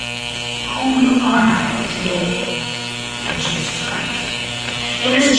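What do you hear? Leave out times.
Steady electrical mains hum, with short, faint stretches of an indistinct voice.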